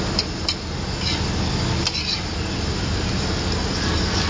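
A spoon clicking a few times against a ceramic plate during eating, mostly in the first half, over a steady low background rumble like distant traffic.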